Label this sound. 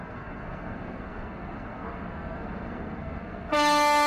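train horn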